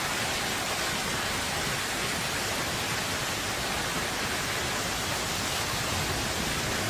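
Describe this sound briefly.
Heavy rain pouring down, a steady, even hiss without separate hits.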